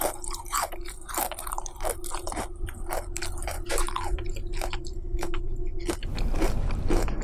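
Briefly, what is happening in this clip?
Close-miked chewing of crunchy chocolate cereal flakes softened in milk: a dense, continuous run of sharp crackling crunches.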